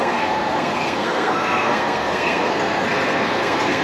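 Passenger train running through a rail tunnel, heard from on board: a loud, steady noise of wheels on the track, with faint brief wheel squeals.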